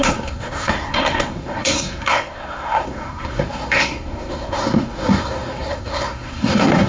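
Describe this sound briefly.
Irregular metallic clanks and knocks from a moped being taken apart by hand as its frame is lifted off the engine.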